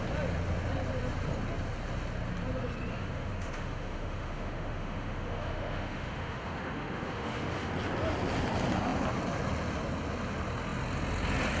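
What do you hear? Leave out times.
Street sound: cars and a truck driving past, with people talking in the background.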